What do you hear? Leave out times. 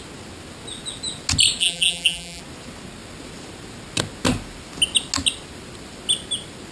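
Baby chicks (Barred Rocks and Ameraucanas) pecking at the camera, a string of sharp, irregular taps, often two or three in quick succession. Short, high peeping comes in small groups between the taps.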